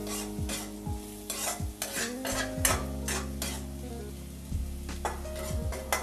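Spatula stirring and scraping diced vegetables and masala around a wok (kadai) in repeated strokes, about two a second with a short lull past the middle, while the food sizzles as it fries.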